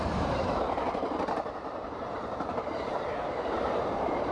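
Amtrak passenger train passing close by at speed: the diesel locomotive's low engine rumble fades over the first second or so, then the passenger cars rush past with steady wheel-on-rail noise.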